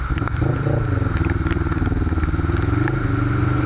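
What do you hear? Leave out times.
Suzuki GS500's air-cooled parallel-twin engine running on the move, its pitch rising and falling over and over as the throttle is opened and closed in stop-and-go riding.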